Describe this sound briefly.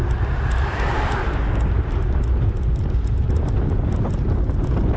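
Wind buffeting the microphone of a camera on a moving bicycle: a steady low rumble.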